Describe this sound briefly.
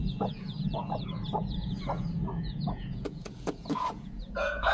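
A mother hen clucking over her chicks, mixed with the chicks' high peeping.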